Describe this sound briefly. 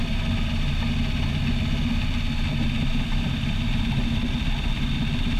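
Ultralight trike's engine and rear pusher propeller running steadily close to the microphone.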